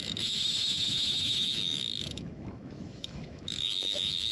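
Fly reel's click-and-pawl drag ratcheting rapidly as the spool turns under a hooked fish, in two runs of about two seconds with a short pause between them.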